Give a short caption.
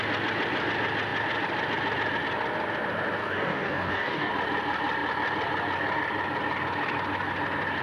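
Several Conrail diesel-electric locomotives coupled together, their engines running steadily with a low hum as the lash-up moves slowly along the track.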